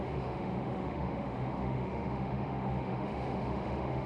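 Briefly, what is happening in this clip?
Alstom Metropolitan C830 Circle Line metro train heard from inside the car: a loud, steady rumble of wheels and traction motors at speed.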